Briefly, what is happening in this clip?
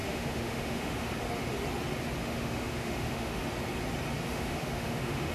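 Steady running hum and hiss of a powered-up Doosan TT1800SY CNC turning and milling center.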